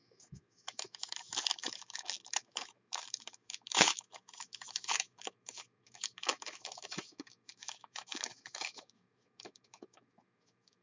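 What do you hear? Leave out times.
Foil wrapper of a 2018 Plates & Patches football card pack being handled, crinkled and torn open by hand: irregular runs of sharp crackles and rips.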